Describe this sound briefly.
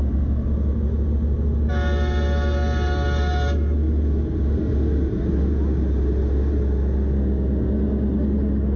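Semi trucks' diesel engines rumbling steadily as they roll slowly past.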